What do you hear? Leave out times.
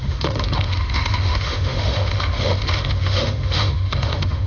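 Sailing yacht beating upwind in strong wind: rush of water along the hull and wind on the microphone, with clattering, knocking and rattling of sheets and deck gear as the crew tacks.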